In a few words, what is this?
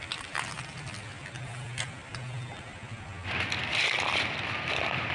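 footsteps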